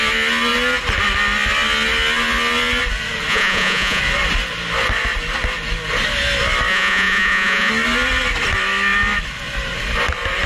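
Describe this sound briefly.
Metro 6R4 rally car's V6 engine heard from inside the cockpit, driven hard. It revs up in pitch and drops back again and again as it pulls through the gears and into bends, with short sharp knocks in between.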